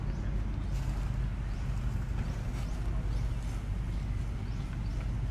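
Outdoor ambience: a steady low rumble with short, high rising chirps that recur every half second to a second.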